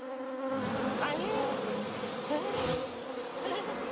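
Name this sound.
bee swarm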